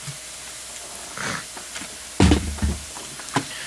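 Handling noise from a shrink-wrapped trading card box being picked up to be opened. A faint rustle, then a sudden thump with a short rustle a little past halfway, and a single click near the end.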